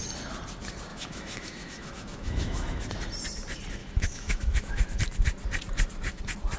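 Hands rubbing and scratching bare skin on the arms close to a microphone. The rubbing grows louder about two seconds in, and from about four seconds in it turns into quick, irregular scratching strokes.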